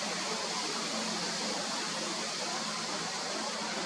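Steady, even hiss of background noise with no distinct events in it.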